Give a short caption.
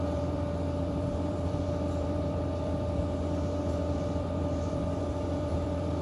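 Concrete mixer truck's diesel engine running steadily, an unchanging drone with a constant pitch.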